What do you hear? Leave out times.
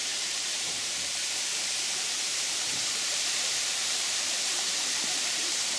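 Shallow creek running over rocks and small riffles, a steady rushing hiss of water that does not change.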